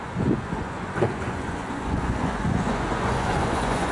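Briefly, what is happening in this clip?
Road traffic noise.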